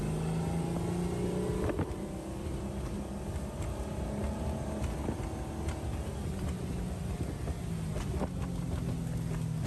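2003 Malibu Sunsetter wake boat's V8 inboard engine running underway at a steady pitch. It eases down slightly past the middle and comes back up, over a steady rushing noise. The owner says it sounds really good and is running just perfect.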